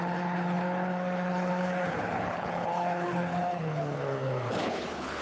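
Racing saloon car engine at full throttle, holding a high steady note, then dropping in pitch in steps as it passes and moves away. About four and a half seconds in, its sound gives way to rough noise bursts.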